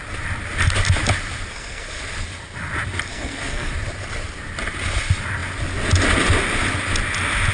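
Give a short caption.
Wind buffeting a GoPro's microphone during a downhill run through snowy glades, a steady low rumble, with the hiss and scrape of snow under the rider's edges. A few sharp thumps from bumps in the trail stand out.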